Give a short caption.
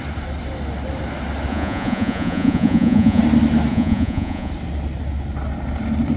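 Outboard motor of a small fishing skiff running as the boat pulls away.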